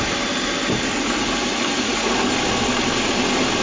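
Milling machine spindle running steadily with a small centre drill in the chuck, as the drill is brought down to spot a hole in the steel block. There are two light knocks in the first second.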